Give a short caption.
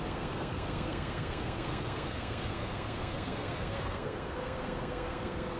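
Steady outdoor background noise of distant city traffic and wind, with a faint steady hum.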